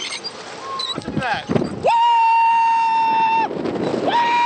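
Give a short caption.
Two long, steady bleep tones at one pitch.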